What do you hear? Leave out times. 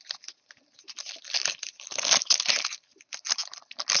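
Plastic trading-card pack wrapper crinkling and crackling in irregular bursts as it is handled and torn open.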